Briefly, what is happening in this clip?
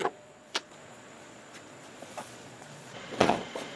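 Small plastic clicks and taps as a Nissan 240SX's amber side marker lamp and its bulb socket are handled and pressed into the fender opening.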